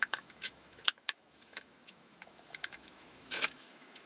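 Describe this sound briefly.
Small clicks, taps and light rattles of a plastic and metal roll-film insert being handled while a roll of medium-format film is loaded into it. A few sharper snaps stand out.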